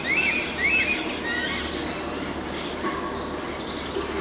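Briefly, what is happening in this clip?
A black stork pair calling as they greet each other at the nest.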